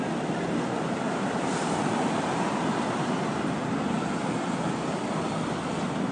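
Steady noise of city street traffic, with a brief hiss about one and a half seconds in.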